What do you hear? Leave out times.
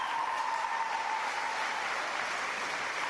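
Audience applauding a finished dance performance, an even wash of clapping.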